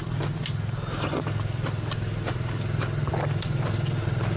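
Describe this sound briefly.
Close-up eating sounds: chewing of fresh raw vegetables, with many sharp crunches and clicks.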